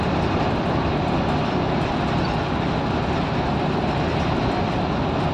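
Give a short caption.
Scania L94UB Wright Solar bus heard from inside the passenger saloon while on the move: steady engine and road noise with a high drivetrain whine.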